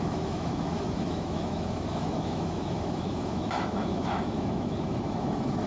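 Steady rush of sea waves and wind, with two short sharp clicks about half a second apart just past the middle.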